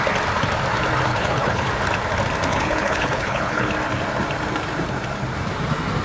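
HO-scale model train wagons rolling past on the track, metal wheels clicking over the rail joints. The rolling noise thins out about three and a half seconds in as the last wagons go by.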